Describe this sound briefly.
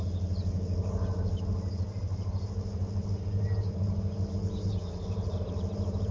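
A bird calling over and over.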